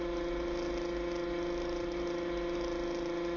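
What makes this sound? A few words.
motorcycle engine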